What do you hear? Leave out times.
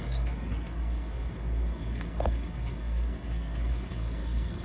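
Dogs at play, making a few short, pitched vocal sounds over a steady low background hum.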